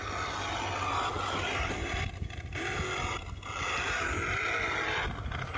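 Grave Digger electric RC monster truck driving over playground wood chips: its motor and tyres give a whirring rush that cuts out briefly a few times.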